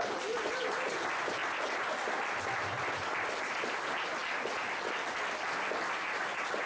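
Audience applauding steadily, with a few voices heard briefly at the start.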